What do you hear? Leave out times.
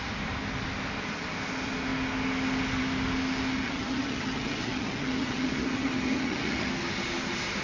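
Embraer E195-E2 jet's Pratt & Whitney PW1900G geared turbofans running at taxi power as the airliner rolls by, a steady engine rush with a held tone running through it.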